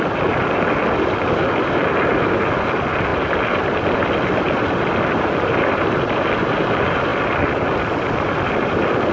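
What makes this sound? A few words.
wind noise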